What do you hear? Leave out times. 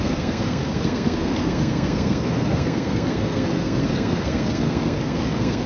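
Rain falling steadily in a thunderstorm.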